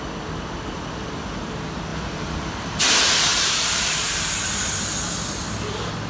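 Passenger train rolling slowly alongside a platform with a low rumble. About three seconds in, a sudden loud hiss of released air starts and fades away over about three seconds as the train comes to a stop.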